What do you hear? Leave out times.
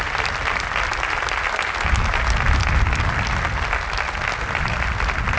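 Large audience applauding steadily, with a low rumble underneath.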